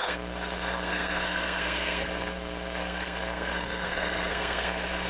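A single short hiss of zero-residue aerosol contact cleaner spraying, about a third of a second long, over a faint steady mains hum.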